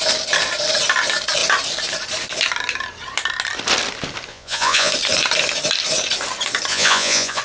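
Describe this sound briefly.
An aerosol spray-paint can shaken hard, its mixing ball rattling in fast runs, in between hissing sprays of paint. It breaks off briefly several times.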